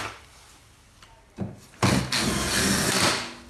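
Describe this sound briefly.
Power drill-driver driving screws into a dishwasher's sheet-metal service access panel.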